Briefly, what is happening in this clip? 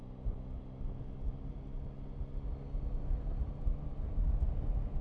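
Yamaha Tracer 9 GT's three-cylinder engine running at road speed.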